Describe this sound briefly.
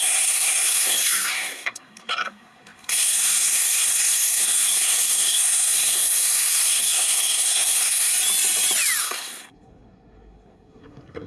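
Angle grinder grinding a cast-iron pipe end cap held in a vise.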